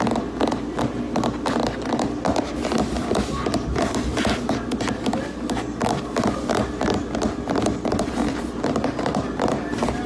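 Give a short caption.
Fingers tapping fast on a hard surface close to the microphone.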